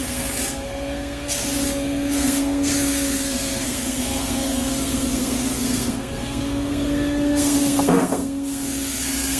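Pneumatic paint spray gun shooting metal flake paint, a hiss that starts and stops several times as the trigger is pulled and released, with one longer pass in the middle. A steady low hum runs underneath.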